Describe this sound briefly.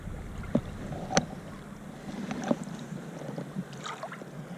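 River water lapping and splashing around hands and a landing net as a trout is handled at the surface.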